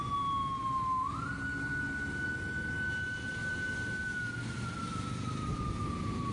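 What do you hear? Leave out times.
A siren wailing in a slow, even cycle: a quick rise, a held tone.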